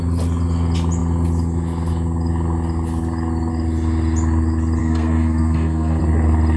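Steady low hum made of several unchanging tones, with faint short insect chirps over it every few seconds.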